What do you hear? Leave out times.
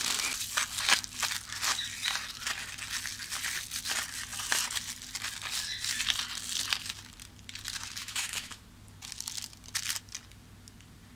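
Thin plastic bag crinkling and rustling as it is handled and filled with mayonnaise, in many short crackles.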